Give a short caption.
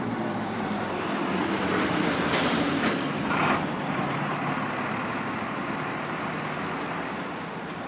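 Iveco fire engine's diesel engine running as the truck moves along the street.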